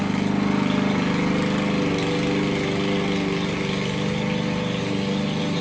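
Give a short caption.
Pull-start gasoline walk-behind lawn mower running steadily while cutting grass, its level rising and falling slightly as it is pushed back and forth.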